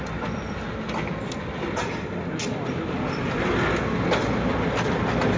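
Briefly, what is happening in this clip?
A single diesel locomotive approaches slowly pulling boxcars, its engine making a steady rumble that grows louder as it nears.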